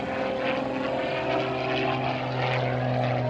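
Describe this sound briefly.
Extra 300 aerobatic plane's six-cylinder piston engine and propeller running at steady power in flight, a continuous drone that holds its pitch.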